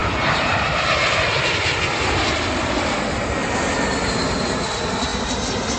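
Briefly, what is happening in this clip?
Twin-engine jet airliner on final approach passing low overhead.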